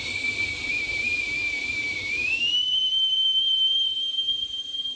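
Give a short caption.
Whistle indicator of a Wonderchef stainless-steel double-walled milk boiler sounding loudly and continuously as the water between its walls boils.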